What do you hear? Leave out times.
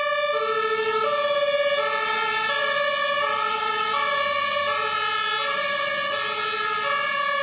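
German fire engines' two-tone sirens (Martinshorn) sounding, the pitch stepping back and forth between two notes as the trucks leave on an emergency run.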